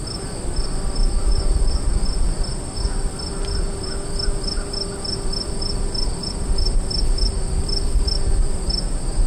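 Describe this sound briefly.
Crickets chirping in a fast, even rhythm over a steady high-pitched trill.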